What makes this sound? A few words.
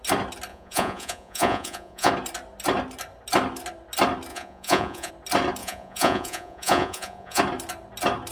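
hydraulic press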